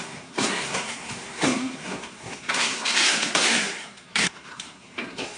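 Cardboard moving boxes being folded into shape and taped shut: flaps rustling and knocking, and packing tape pulled off a tape-gun dispenser in a long rip about two to three seconds in, followed by a sharp click.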